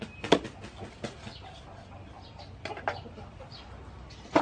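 A cleaver chopping through pork ribs onto a wooden chopping board: a handful of sharp, irregularly spaced chops, the loudest about half a second in and another strong one near the end.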